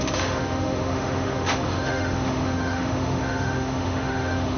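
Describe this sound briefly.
Iron ore crushing and screening plant running: a loud, dense rumble of machinery and ore on the crushers, screens and conveyors.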